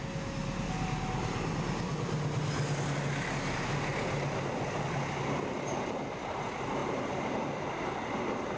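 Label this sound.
passing train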